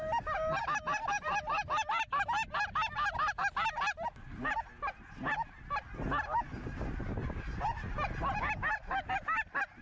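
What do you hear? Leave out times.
A large flock of geese honking overhead.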